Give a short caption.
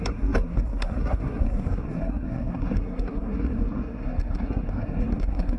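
Mountain bike ridden over rough ground, picked up by a GoPro action camera's microphone: a steady loud wind rumble on the mic, with frequent sharp clicks and rattles from the bike.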